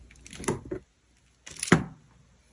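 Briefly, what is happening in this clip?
Sticker sheets and a clear plastic case being handled: about five short rustles and crinkles.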